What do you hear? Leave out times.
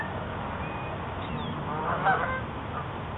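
Geese and other waterfowl calling.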